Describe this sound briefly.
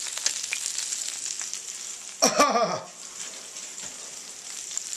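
A serrated knife chopping sausages on a stone countertop.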